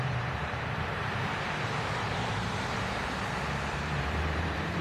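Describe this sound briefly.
Street traffic with buses and cars driving past: a steady rumble of engines and tyres.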